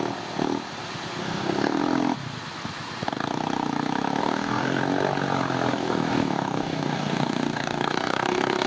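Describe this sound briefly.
Kawasaki Brute Force 750 ATV's V-twin engine held at high revs under load while churning through deep mud.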